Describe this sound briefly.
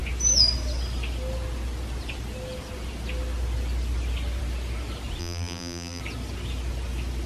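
Wild birds chirping and calling: many short scattered chirps.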